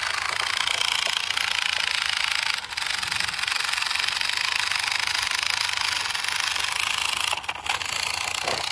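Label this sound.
machine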